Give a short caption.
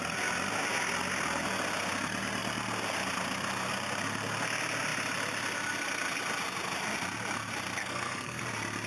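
Engine of a roll-caged off-road 4x4 running steadily, without clear revving, as it drives through deep mud.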